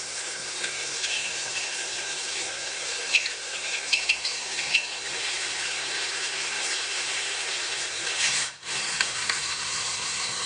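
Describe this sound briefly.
Makita 18V cordless drill running almost continuously with the Wall Anka combination bit, its pilot drilling into the brick behind dot-and-dab plasterboard while the flat cutter cores a 25 mm hole. The motor whine holds steady.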